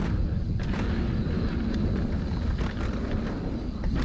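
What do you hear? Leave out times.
Mountain bike riding down a dirt flow trail: wind rushing over the microphone and tyres rolling on dirt, with frequent clicks and knocks over the bumps.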